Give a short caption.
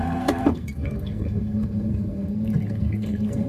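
Leftover wash water draining and dripping out of an LG Mini Turbo Wash demo washing machine through its front drain flap.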